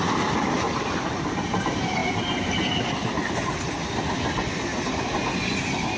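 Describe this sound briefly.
Electric local train (EMU) passing close by.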